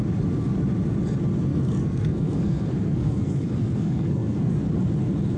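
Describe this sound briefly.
Jet engines of a British Airways Boeing airliner heard inside the cabin during the climb after takeoff: a loud, steady, deep drone.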